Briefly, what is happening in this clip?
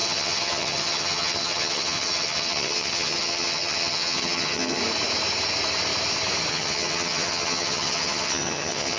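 CKPE-1200 air bubble film making machine running.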